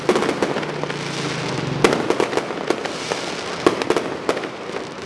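Fireworks going off: a rapid run of sharp bangs and crackles over a continuous hiss, thinning out toward the end.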